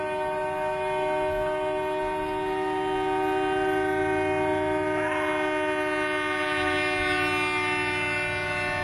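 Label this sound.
horn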